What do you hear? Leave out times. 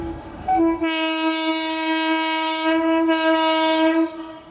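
Air horn of an Indian Railways WAG-5 electric locomotive sounding one steady held note.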